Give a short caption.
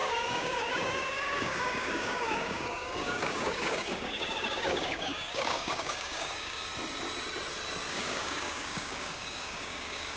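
Radio-controlled cars' motors whining as they drive over snow, the pitch rising and falling with the throttle in several sweeps. There are a few sharp knocks.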